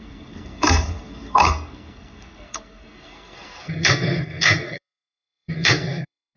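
Jiggly slime squeezed and slapped by hand, a series of about six sharp, short squelches and slaps, each stopping suddenly.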